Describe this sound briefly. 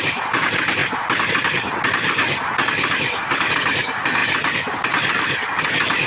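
Passenger coaches of an express train passing at speed.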